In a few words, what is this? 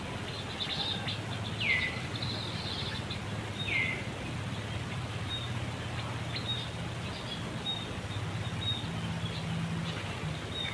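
bird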